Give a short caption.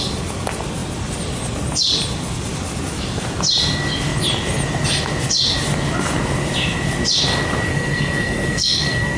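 A bird calling.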